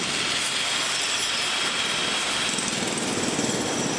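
Acetylene torch burning acetylene alone, its big open flame giving a steady, loud rushing noise that flickers rapidly.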